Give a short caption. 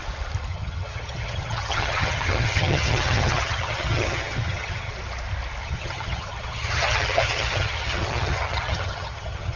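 Small waves lapping and washing onto a shallow sandy bay shore, with wind rumbling on the microphone.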